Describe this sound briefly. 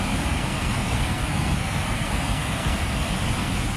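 Floodwater pouring over a concrete dam spillway and churning in the pool below: a loud, steady rush of falling water. The reservoir is in flood, with a heavy flow over the crest.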